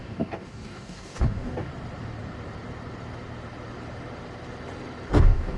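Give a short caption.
An SUV's door shutting with a loud thump.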